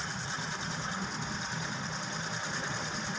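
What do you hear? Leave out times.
Wood lathe running steadily, with a hacksaw blade held against the spinning wooden wheel: a continuous scraping hiss over the motor's hum.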